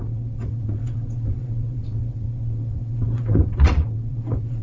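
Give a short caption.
Plastic cabinet and front grille of a Kenmore dehumidifier being handled and shifted by hand.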